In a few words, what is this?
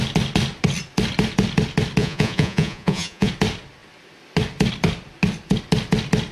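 cleaver chopping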